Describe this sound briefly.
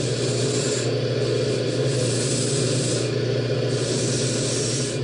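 Steady rubbing as a part of an electric fan is scrubbed clean, the scrubbing stopping briefly several times, over a steady low hum.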